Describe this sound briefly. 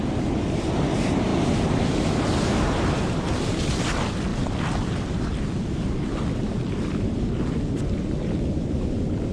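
Ocean surf washing and breaking on the beach, with steady wind buffeting the microphone.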